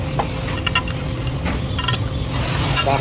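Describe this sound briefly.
Hand tools and metal parts clinking against each other now and then, about six light ringing clinks over a steady low rumble and a faint hum.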